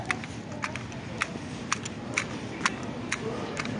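Footsteps of a person walking briskly across a concrete station platform, about two sharp steps a second, over a low background hum.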